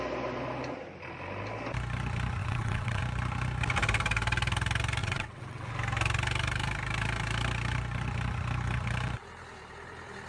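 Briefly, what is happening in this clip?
Truck engine running, with horn honking.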